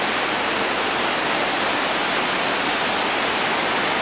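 Steady rushing of the Humla Karnali River's white-water rapids.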